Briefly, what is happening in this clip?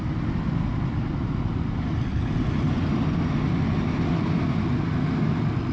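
Toyota LandCruiser 79's V8 turbo-diesel engine running under way as the truck drives along a dirt track, with tyre and road noise over the engine note. The engine note shifts in pitch.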